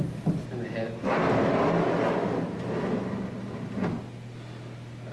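Large acrylic wet-dry trickle filter being pushed and scraped into the opening of a wooden aquarium stand in a tight squeeze. A rubbing slide starts about one and a half seconds in and fades, and a single short knock follows a couple of seconds later.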